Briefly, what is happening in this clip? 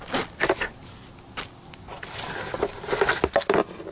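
Bungee cords being rummaged through and handled.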